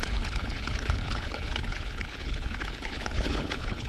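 Mountain bike rolling fast over a packed-snow trail, with a continuous low wind rumble on the microphone and the crunch and rattle of tyres and bike over the snow.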